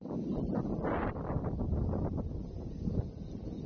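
Wind buffeting the microphone, with rustling from the rice plants as the camera moves through the paddy.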